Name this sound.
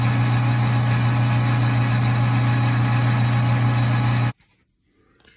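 lathe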